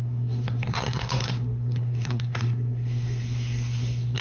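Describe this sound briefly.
Small plastic spoon stirring and scraping sticky Nerunerunerune candy paste in a plastic tray, heard as irregular short scrapes and clicks.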